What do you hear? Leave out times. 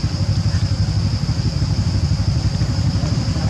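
A steady low rumble like a small motor running.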